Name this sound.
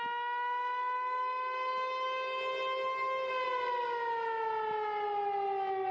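freight train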